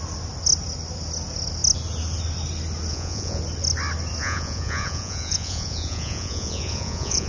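A steady high-pitched insect drone with sharp ticks every second or two, over a low hum. About three and a half seconds in, a bird calls three times in quick succession.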